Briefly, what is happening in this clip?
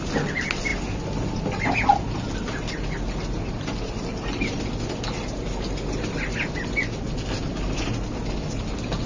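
Ducklings peeping in quiet clusters of short high chirps while ducks feed at a trough.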